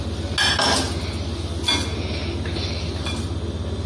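Kitchenware clinking: two sharp clinks close together about half a second in, then a third near the two-second mark.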